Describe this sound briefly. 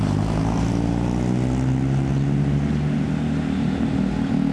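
Narrow-gauge diesel railcar pulling away from a stop.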